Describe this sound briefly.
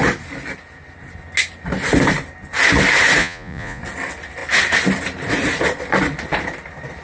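Cardboard shipping box and packaging being handled and opened: irregular knocks, taps and flap rustles.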